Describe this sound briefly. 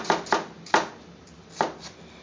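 Chef's knife rapidly slicing a red onion on a plastic chopping board: quick, even knocks of the blade on the board. The slicing comes in two long runs.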